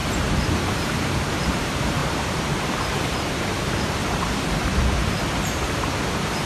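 Steady, even outdoor hiss from rain or rushing water, with a faint high tick repeating about twice a second.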